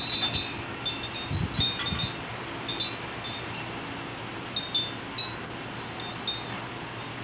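Light metallic clinks and short high tinkles, scattered irregularly, over a steady low hum, with a couple of low thumps about one and a half seconds in.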